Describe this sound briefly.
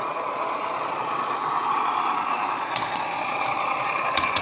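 Dapol Class 68 model locomotive's DCC sound decoder (JMC Class 68 sound on an ESU LokSound 5) playing the diesel engine running through a pair of small megabass speakers.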